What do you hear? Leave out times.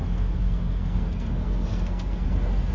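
A 2006 VW diesel Beetle driving a gravel dirt road, heard from inside the car.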